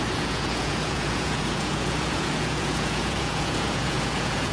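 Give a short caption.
Steady machine noise from a running conveyor line on a combined metal detector and checkweigher: an even hiss over a low electrical hum, with no distinct knocks or reject strokes.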